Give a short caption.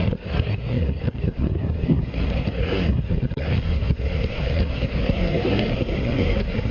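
Motorcycle engine running while riding, heard up close from a camera mounted on the bike, over a steady low rumble. Its pitch rises and falls a few times as the throttle is worked.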